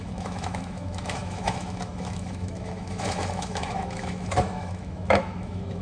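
Steady low hum, with scattered light clicks and a few sharper knocks and clatters from kitchen utensils and food being handled.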